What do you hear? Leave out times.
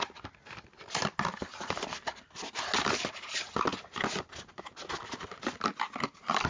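Small cardboard gift box being opened and its product unwrapped.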